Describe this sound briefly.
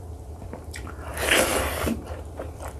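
Close-up chewing and mouth sounds of a person eating rice and egg curry by hand, with many small clicks and smacks.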